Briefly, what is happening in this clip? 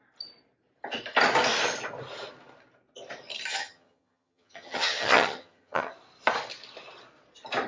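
Wooden floor loom being woven on: the pedals lift the shafts with a clatter of heddles.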